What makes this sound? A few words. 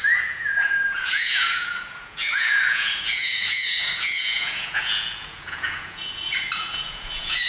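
parrot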